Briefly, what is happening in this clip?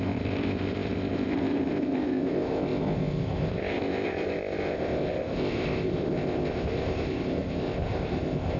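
Dirt bike engine revving up and falling back over and over as the rider works the throttle around a motocross track, heard up close from the rider's helmet.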